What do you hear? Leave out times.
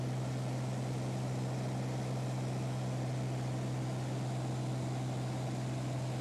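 Seaplane's propeller engine droning steadily in climbing flight, heard from inside the cabin.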